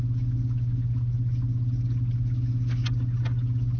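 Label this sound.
hum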